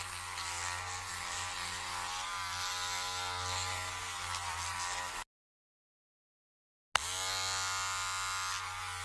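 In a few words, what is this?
hair trimmer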